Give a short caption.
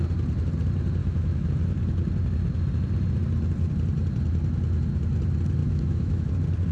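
ATV engine running at low revs.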